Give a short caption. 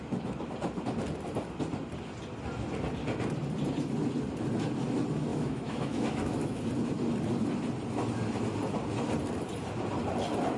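Keio Inokashira Line express train running, heard from inside the passenger car: a steady rumble of wheels and motors under way.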